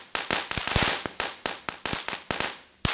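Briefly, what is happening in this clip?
Cracker Barrel firework going off.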